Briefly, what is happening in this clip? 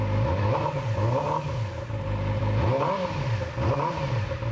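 Yamaha YZF-R6 inline-four sportbike engine running through a Toce Double Down slip-on exhaust.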